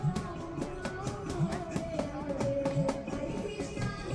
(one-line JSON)
{"title": "maybachufer, competing sounds - hare krishna vs. latino", "description": "Tue May 14th 2008, market day, no speakers corner today, but competing sounds, the krishna disciple obviously disliked a inspired latino couple, playing guitar and percussion at the nice terrace, so he turned up the volume of his amplifier. hare krishna.", "latitude": "52.49", "longitude": "13.43", "altitude": "38", "timezone": "GMT+1"}